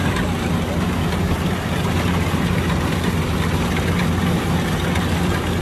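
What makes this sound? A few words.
combine harvester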